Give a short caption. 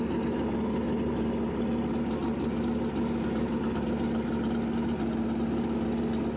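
Drag-racing motorcycle engine held at high, steady revs during a burnout.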